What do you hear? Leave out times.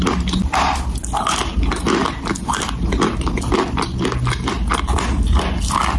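Close-miked chewing of chalk soaked in chalk paste: a dense, irregular run of wet smacks and small clicks from the mouth.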